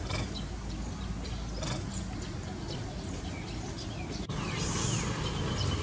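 Outdoor ambience: scattered short, high chirping calls over a low steady rumble. About four and a half seconds in, the background jumps abruptly a little louder and a few gliding calls follow.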